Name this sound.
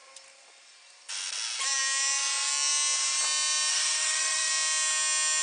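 air compressor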